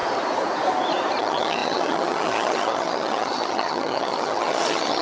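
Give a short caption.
Steady outdoor background noise with scattered short bird chirps.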